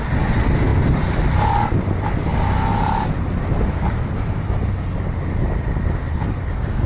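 Suzuki SV650's V-twin engine pulling under acceleration through the gears in town riding, with wind rushing over the microphone as speed picks up. Two short beeps sound about one and a half to two and a half seconds in.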